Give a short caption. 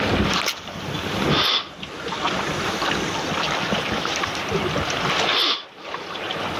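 Wind on the microphone and sea waves at a concrete tetrapod breakwater: a steady rushing noise that swells and drops away sharply a few times.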